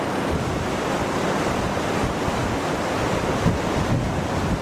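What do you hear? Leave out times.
Mountain stream waterfall cascading down a rock gorge into a pool: a loud, steady rush of falling water, dipping briefly a few times.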